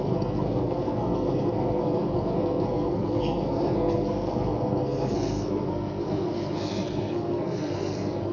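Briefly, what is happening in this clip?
Bush front-loading washing machine running a wash cycle, its drum motor giving a steady hum as the laundry tumbles in the water.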